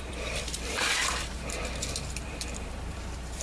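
Wooden kitchen matches rattling and clicking softly as they are handled and counted by hand, with a brief louder rustle about half a second in.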